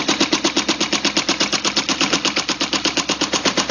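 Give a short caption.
IBM Correcting Selectric II electric typewriter with its dash key held down so that it repeats.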